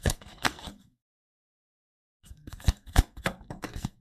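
A deck of Romance Angels oracle cards being shuffled and handled in the hands: a quick run of sharp card clicks and snaps for about a second, a silent gap, then another run in the second half as a card is drawn.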